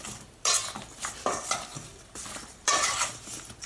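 Metal spoon stirring oiled raw potato wedges in a stainless steel bowl: irregular scraping and clinking strokes against the bowl, the loudest about three seconds in.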